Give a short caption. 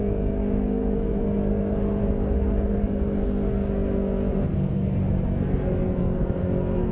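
Yamaha R25's 250 cc parallel-twin engine running through an aftermarket 3Tech Racing Evolution exhaust while riding, at fairly steady revs. Its pitch shifts abruptly a few times as revs change.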